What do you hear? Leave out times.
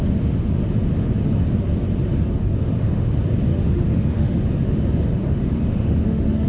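Car on the move at a steady speed: an even, low rumble of tyre and engine noise with a faint steady hum, unchanging throughout.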